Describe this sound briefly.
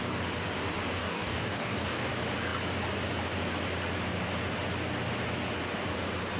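Loud, steady rushing noise with a low hum from the slaughterhouse's ventilation and machinery, with a couple of faint chirps from broiler chickens in their crates.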